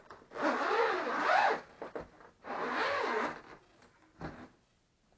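The zipper around a hard-shell drone case being unzipped in two long pulls, with a wavering rasp, then a short knock.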